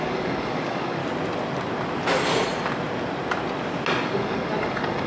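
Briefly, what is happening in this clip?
Tteok-bokki simmering with a steady hiss in a shallow metal pan on a portable gas burner.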